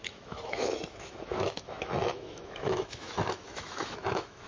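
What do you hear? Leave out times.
Close-miked crunching and chewing of frozen ice.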